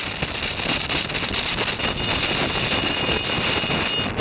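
Wind rushing over a motorcycle rider's camera microphone at road speed, with a thin steady high whine underneath that stops shortly before the end.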